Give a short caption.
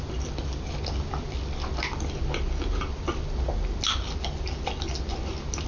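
Close-miked chewing and biting of devilled chicken sausage pieces.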